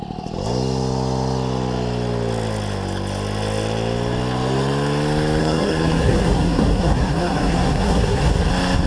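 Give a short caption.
MBK 51 moped's small two-stroke single-cylinder engine ticking over quietly.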